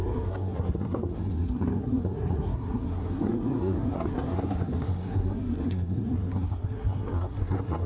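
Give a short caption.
Chevrolet Corvette's V8 heard from inside the cabin under hard driving, its note rising and falling again and again as the car accelerates and lifts, over a steady low drone. A few sharp knocks are heard along the way.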